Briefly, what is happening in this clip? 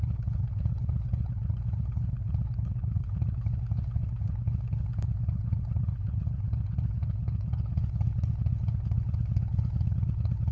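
Harley-Davidson Softail's 124-cubic-inch S&S Evo V-twin pulling under throttle, its pitch climbing slowly.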